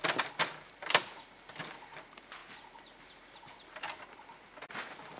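Several short, sharp scraping knocks in quick succession in the first second and a half, then two fainter ones later, as a supply box is hauled up a tree on a rope.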